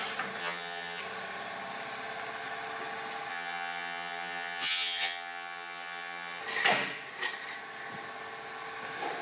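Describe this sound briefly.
IYASAKA SICE S419GP pneumatic tyre changer being worked through its functions.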